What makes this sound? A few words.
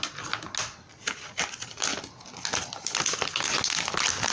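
plastic packaging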